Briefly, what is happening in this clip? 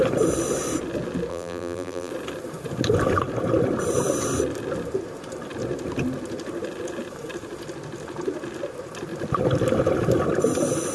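A scuba diver's regulator breathing underwater: about five slow breath cycles, each a swelling rush of exhaled bubbles with a short high hiss from the regulator.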